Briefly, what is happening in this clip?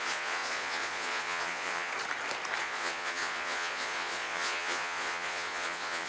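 Audience applauding.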